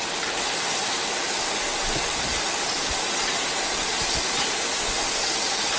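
Lamb chops sizzling in hot butter and oil in a cast iron skillet as the fat is spooned over them: a steady frying hiss with a few faint pops.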